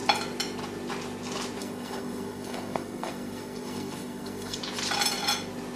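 Bark potting chips dropped by hand into and around a small plastic orchid pot, making light scattered clicks and rattles: a few near the start and a denser patch about four and a half seconds in. A steady low hum sits underneath.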